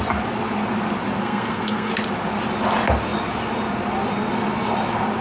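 A hand mixing and kneading wet flour into dough in a glass bowl, with a few sharp knocks against the bowl; the loudest comes about two and a half seconds in. A steady low hum runs underneath.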